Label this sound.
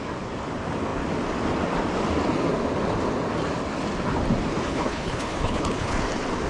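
wind and water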